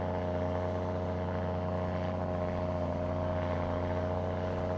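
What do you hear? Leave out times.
Heavy earthmoving machine's diesel engine running steadily, its pitch holding nearly constant.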